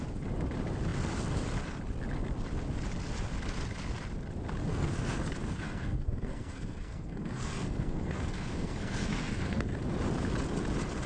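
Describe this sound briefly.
Loud wind buffeting the camera microphone during a fast downhill ski run, with the hiss of skis sliding over snow swelling and fading through the turns.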